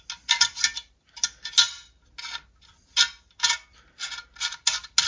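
Filson Trusty Flask's wire lid-retention clip clicking against the steel cap and flask: about twenty sharp metallic clicks at an uneven pace, each with a short ring. It is the rattle the owner thinks will be too much noise in a pocket.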